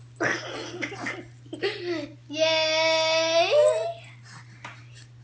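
A small child's voice: a few short breathy sounds, then one long held vocal note lasting over a second that bends upward at its end.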